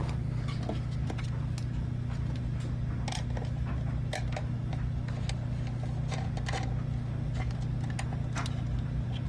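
Small clicks and taps of a screwdriver and screw against a hard plastic droid dome as it is handled and worked on, two sharper clicks about three and four seconds in, over a steady low hum.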